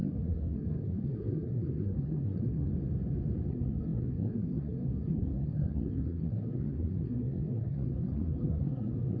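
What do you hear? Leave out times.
Jet airliner cabin noise in flight: a steady, low rumble of engines and rushing air, heard from inside the cabin.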